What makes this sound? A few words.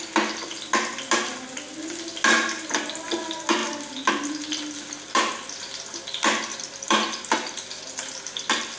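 frying pan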